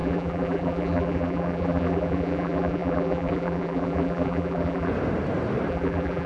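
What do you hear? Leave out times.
New York City subway train of R142 cars pulling out of an elevated station and running past.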